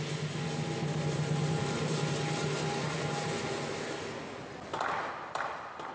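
Lion dance percussion: a dense, ringing wash of clashing cymbals and gong with drum, fading off about four seconds in, then a fresh burst of sound about five seconds in.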